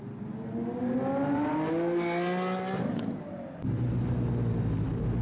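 Performance car engine accelerating hard, its pitch climbing for about three seconds before it eases off. About three and a half seconds in, the sound switches abruptly to another car's engine running at a steadier, lower note.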